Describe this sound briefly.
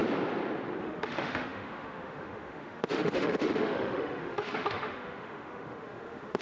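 Professional fireworks display.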